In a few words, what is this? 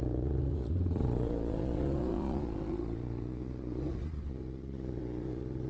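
dirt bike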